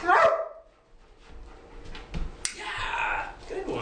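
A German Shepherd dog barks once, loud and short, falling in pitch, just after the start. A sharp click comes later, followed by a longer voiced sound.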